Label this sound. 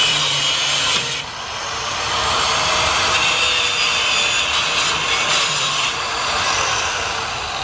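angle grinder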